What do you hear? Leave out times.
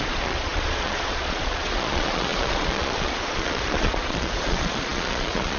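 Wind blowing across the microphone: a steady rumbling hiss with no breaks.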